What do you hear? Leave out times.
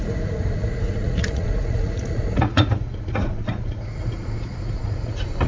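A wooden spoon stirs a stew in an aluminium pot over a steady low hum.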